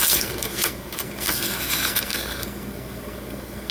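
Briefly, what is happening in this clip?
Paper pages of a handmade journal being turned and handled by hand.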